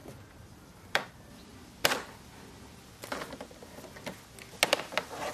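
Irregular sharp plastic clicks and knocks as a moped's plastic body trim panel is handled and pried loose with a screwdriver, a few scattered at first and coming more often in the second half.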